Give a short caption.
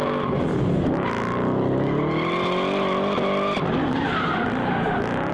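Two drift cars, a Toyota Supra and a Volvo 240, drifting in tandem: engines revving up and down hard with tyres squealing through the slides. The sound jumps abruptly in level at cuts in the footage.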